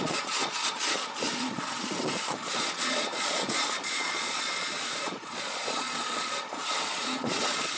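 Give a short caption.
Turning tool cutting into a glued-up wood blank spinning on a wood lathe: a continuous scraping hiss of shavings tearing off, rising and falling in many short pulses.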